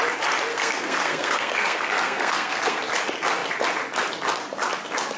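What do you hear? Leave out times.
Audience applauding.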